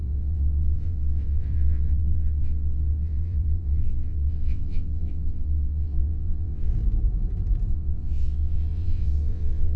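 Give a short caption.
Car driving, a steady low rumble of road and engine.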